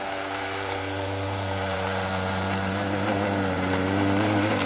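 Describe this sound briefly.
Small petrol engine of a motorized snow scooter running, loud close by, fading as the scooter pulls away and growing louder again as it comes back.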